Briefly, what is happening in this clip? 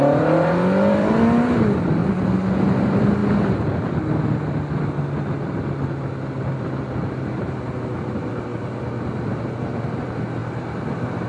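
MV Agusta F4 750 Oro's inline-four engine heard from the saddle while riding: a steady cruising note.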